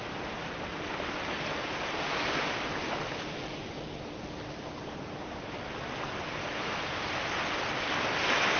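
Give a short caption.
Gentle surf: small waves breaking and washing up a sandy beach.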